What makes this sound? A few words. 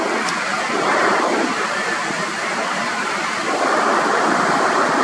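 ambient noise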